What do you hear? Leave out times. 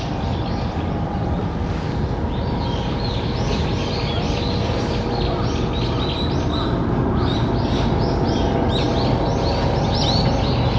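Small birds chirping.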